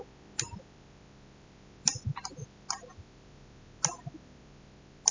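Computer mouse clicking: a handful of short, sharp single clicks at irregular intervals, with a few close together a little after one and a half seconds in.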